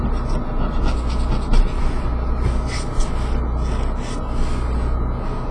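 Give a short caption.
Copic marker nib rubbing over paper in short, faint, irregular strokes while shading in colour.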